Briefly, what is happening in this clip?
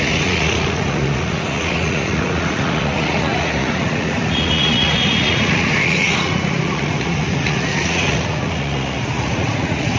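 Busy street ambience: a steady hum of motorcycle and car traffic with scattered voices of people nearby.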